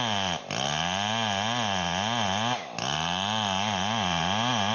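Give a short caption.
Large two-stroke chainsaw, a Stihl 070, running at high revs while ripping a squared timber beam lengthwise along the grain. Its pitch keeps rising and sagging as the chain bites and bogs under load.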